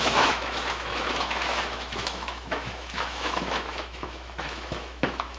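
Bags rustling as they are handled and carried: a loud rustle at the start, then scattered rustles and sharp knocks, over a low steady hum.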